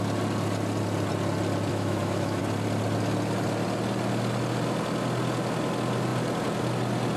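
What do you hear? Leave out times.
1986 Jeep Cherokee's 2.5-litre four-cylinder engine idling steadily, its crankcase-ventilation vacuum leak just repaired, with the oil filler opening uncapped for a blow-by check.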